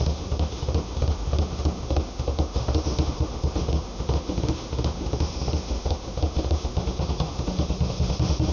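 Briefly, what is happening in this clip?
Rapid fingertip tapping on a hard white object held in the hand.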